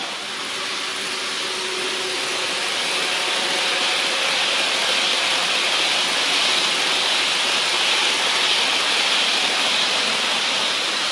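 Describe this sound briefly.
HO scale model trains running on the layout track: a steady hiss and rumble of small wheels on rails and the locomotive motors. It swells as a train passes close.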